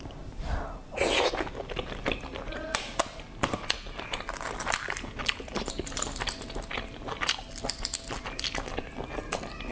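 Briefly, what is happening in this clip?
Cracked shells of hard-boiled eggs being peeled by hand close to the microphone: a dense run of small crackling clicks.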